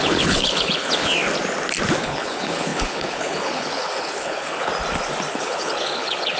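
Steady rush of a flowing river with a songbird's trill of quick descending notes, once near the start and again near the end. A single sharp click about two seconds in.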